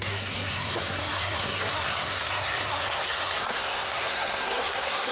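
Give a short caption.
Water rushing down a shallow stone-and-concrete channel and splashing into a pool.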